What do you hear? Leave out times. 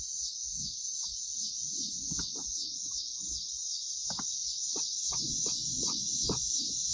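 Loud, continuous high-pitched chorus of chirping insects, pulsing evenly and growing louder.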